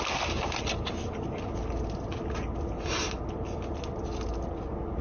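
Eating by hand from a molded-fiber takeout bowl: a rustle and scrape as food is picked from the bowl at the start and again briefly about three seconds in, over a steady low hum.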